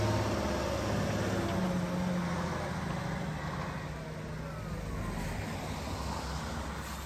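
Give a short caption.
2002 Volvo A25D articulated dump truck's six-cylinder diesel engine running as the truck drives and turns, the engine note rising and falling as it pulls away and slows.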